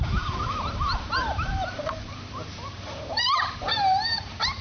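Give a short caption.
Young puppies yipping and whimpering in many short, high-pitched squeaks, one after another.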